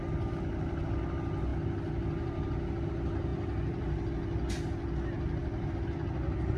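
A school bus engine running with a steady low rumble and drone. About four and a half seconds in, one short sharp hiss of air from the air brakes.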